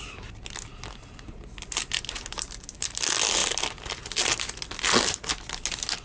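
Silver foil wrapper of a trading card pack being torn open along its crimped seal and crinkled by hand, loudest about three seconds in and again near the end.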